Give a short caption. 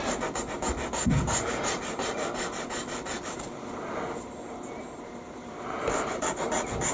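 Sanding stick rubbed back and forth over a small photo-etched metal part, smoothing away the cut attachment point.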